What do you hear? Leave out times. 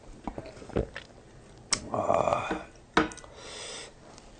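Close-up eating sounds of a man eating buckwheat dhido and pork trotters by hand: chewing and wet smacking, with many sharp mouth clicks and a few louder breathy mouth sounds.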